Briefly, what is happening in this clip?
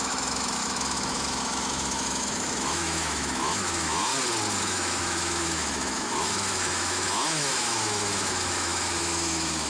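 Small petrol engine of a large RC racing boat being started.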